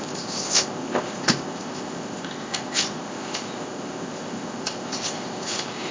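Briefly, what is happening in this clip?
Small clicks and light scraping from a threaded lens retaining ring being unscrewed by hand from a scope's element housing. The ticks come irregularly.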